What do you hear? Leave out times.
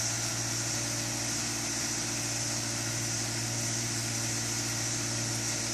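Finn BB302 bark blower running steadily while blowing mulch through its hose.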